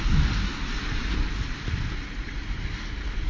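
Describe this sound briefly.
Whitewater rapids rushing and splashing around a kayak as it paddles through.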